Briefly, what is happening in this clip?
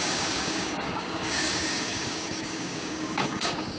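ČD class 362 electric locomotive creeping up to a coach at walking pace, wheels rumbling and squealing over the rails with a steady hum.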